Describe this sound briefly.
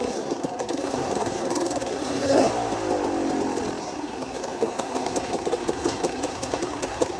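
Dirt bike engine running at low speed, its revs rising and falling as the rider works over rocky ground.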